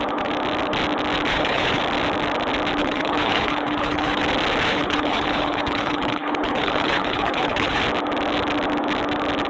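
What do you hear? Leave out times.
Running noise inside a JR East E231-series electric train's motor car: a steady rumble of wheels on rail with the traction motors' hum, which drifts slightly higher in pitch over the stretch.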